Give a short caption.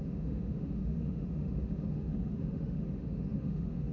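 Airbus A320-200 taxiing, heard from inside the passenger cabin: a steady low rumble from its jet engines at idle thrust, with a faint steady hum above it.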